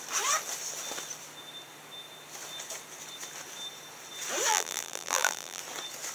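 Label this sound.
zipper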